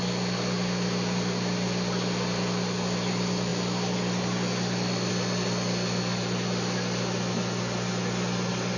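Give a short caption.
Steady electrical hum with a constant hiss over it, unchanging throughout: mains-powered aquarium pumps and filters running.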